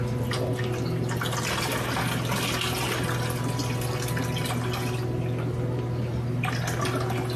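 Water pouring and trickling out of a plastic fish shipping bag through a mesh fish net into a plastic bucket, with the bag's plastic crinkling. The splashing is strongest through the middle and comes again briefly near the end.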